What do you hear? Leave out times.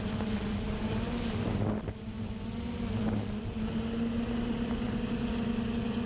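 DJI F550 hexacopter's electric motors and propellers humming with a steady pitch, heard close from the drone's own camera over a rush of air.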